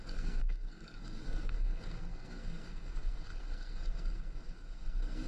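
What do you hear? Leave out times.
Enduro motorcycle being ridden off-road, its engine revving up and down with the throttle, over wind noise on the microphone.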